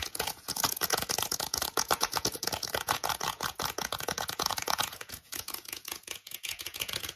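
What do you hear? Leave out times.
Long fingernails tapping and scratching fast on a packaged set of press-on nails: a dense run of rapid clicks, with a couple of brief pauses.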